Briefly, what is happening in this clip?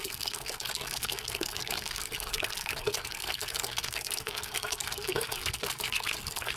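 Rain falling steadily, a dense crackling patter of drops.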